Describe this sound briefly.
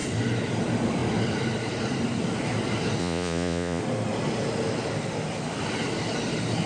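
JR West 223 series 2000 electric train pulling away and passing.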